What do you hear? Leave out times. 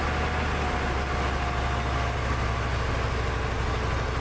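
Underbody noise of a 1999 GMC 3500 pickup driving at road speed.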